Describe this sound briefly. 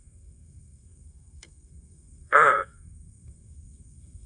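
A man's Sasquatch call made through a cupped hand.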